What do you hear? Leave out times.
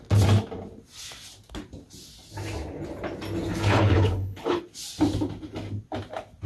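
Care supplies in a plastic basin being set down and handled on a bedside table.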